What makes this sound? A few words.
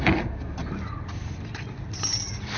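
pipe fittings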